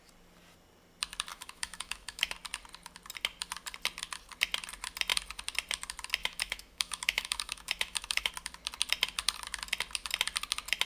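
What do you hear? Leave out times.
Fast typing on a Tofu 60 mechanical keyboard with a brass plate, lubed and filmed Everglide Dark Jade linear switches and PBT OEM-profile blank keycaps: a quick, continuous run of keystrokes.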